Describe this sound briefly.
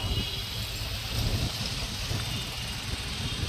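Road noise from a taxi driving in traffic, heard from inside the cab with the side window open: a steady low engine and tyre rumble with the hiss of surrounding traffic.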